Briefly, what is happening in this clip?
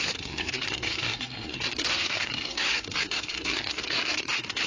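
Heavy wind buffeting on the camera's microphone, loud and fluttering without a break, from riding a bicycle fast downhill.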